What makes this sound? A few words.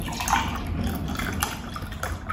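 pouring milk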